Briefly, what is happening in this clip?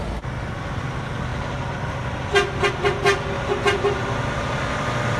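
A semi truck passing with low engine and tyre rumble. After a cut, another semi truck sounds its horn as it approaches: a quick run of about six short toots.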